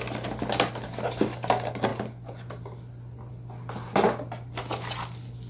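Packaging and small parts being handled during an unboxing: irregular rustling, clicks and light plastic clatter, loudest about four seconds in, over a steady low hum.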